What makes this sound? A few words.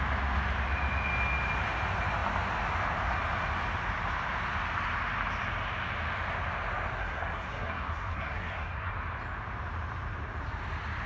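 traffic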